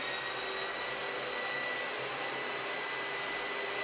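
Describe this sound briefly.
Electric Asian Paints wall putty sanding machine with its dust-extraction vacuum.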